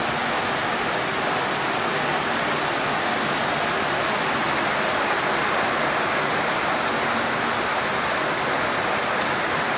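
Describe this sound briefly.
Heavy monsoon rain pouring steadily onto banana leaves and vegetation: a loud, even hiss.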